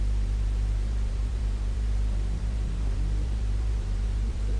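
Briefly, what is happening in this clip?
Steady low electrical hum with a faint hiss over it, unchanging throughout.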